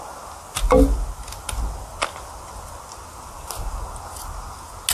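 Dry sticks knocking against wooden posts as they are handled: a sharp wooden knock with a short ring about a second in, a few lighter ticks, and another sharp knock near the end.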